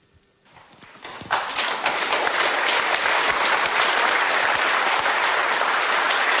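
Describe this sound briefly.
Large audience applauding.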